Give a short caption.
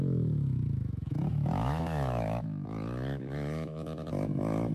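Hero Xpulse 200's single-cylinder engine through a full-system aftermarket AR exhaust, revved up and let fall several times as the rider pulls wheelies.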